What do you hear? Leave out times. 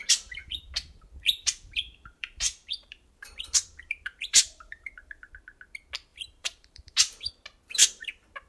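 Budgerigars chirping and warbling.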